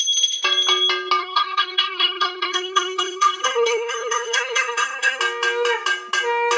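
Brass puja hand bell rung rapidly and evenly, about seven or eight strokes a second. From about half a second in, a conch shell is blown alongside it in a long steady note that steps up in pitch about halfway, breaks briefly, and ends just before the close.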